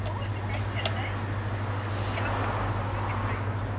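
Steady low electrical hum with a few light clicks about half a second and a second in, as fingers press flex-cable connectors onto an iPhone 7's logic board.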